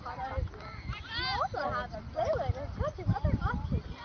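Girls' voices shouting and calling from across an open soccer field, with one high, loud shout about one and a half seconds in, over irregular low thumps.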